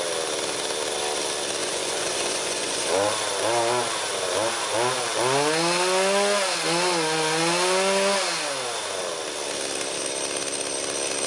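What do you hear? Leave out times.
A few knocks of handling.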